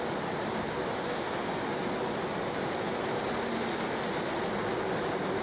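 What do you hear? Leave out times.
Class 390 Pendolino electric train slowing into the platform, its running noise and a steady electric hum growing gradually louder over a constant hiss.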